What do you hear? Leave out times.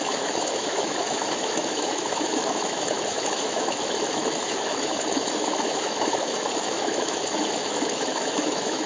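Small mountain stream splashing down a short cascade over rocks, a steady, unbroken rush of running water.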